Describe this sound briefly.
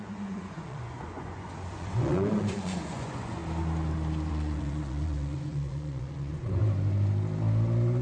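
Ferrari 360 Spider's 3.6-litre V8 through a Tubi exhaust, passing close with its note dropping as it pulls away.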